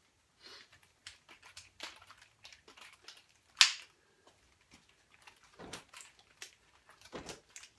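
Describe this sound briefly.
Butterfly knife (balisong) being flipped by hand, its metal handles and blade clicking and clacking in quick, irregular runs.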